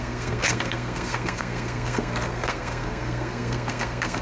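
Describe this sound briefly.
A deck of tarot cards being shuffled by hand: faint, scattered flicks and snaps of card edges. A steady low hum runs underneath.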